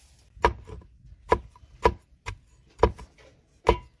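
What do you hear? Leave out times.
Cleaver chopping bell peppers on a wooden cutting board.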